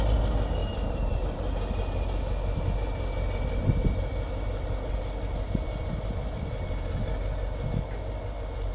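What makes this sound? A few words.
tractor engine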